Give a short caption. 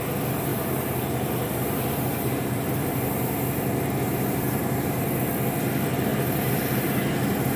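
Diesel freight locomotives, a GE ES40DC and an EMD SD70M-2, running past with a steady engine drone over the rumble of rolling freight cars, growing gradually louder.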